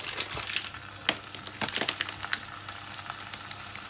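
Light crinkling and scattered clicks of the plastic-and-paper packaging of ground-beef patties being handled and peeled apart, with a couple of sharper clicks near the middle.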